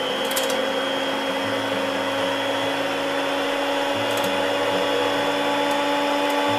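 Electric hand blender with a whisk attachment beating egg whites to stiff peaks in a tall plastic beaker. The motor gives a steady whine whose pitch creeps slightly upward, and it stops just before the end.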